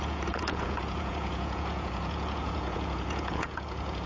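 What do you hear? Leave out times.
A steady low hum.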